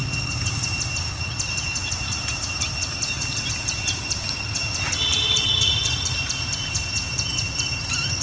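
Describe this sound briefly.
Outdoor ambience: a steady high-pitched whine over a low rumble.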